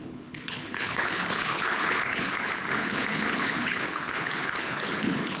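Audience applauding, starting about a second in and stopping sharply near the end.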